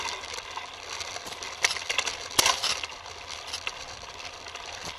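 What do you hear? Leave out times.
Titus FTM full-suspension mountain bike rolling along a rough dirt trail: a steady crunching rattle of tyres and frame over the ground, dotted with sharp clicks and knocks.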